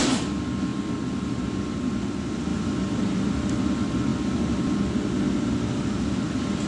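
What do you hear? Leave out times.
Steady low roar of glass-studio machinery.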